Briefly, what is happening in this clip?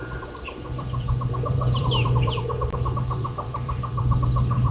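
Steady high-pitched chirring of crickets and other night insects.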